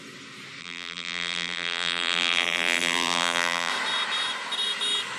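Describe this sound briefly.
Highway traffic passing close by: several trucks and cars go past one after another, the engine and tyre noise of each swelling and fading.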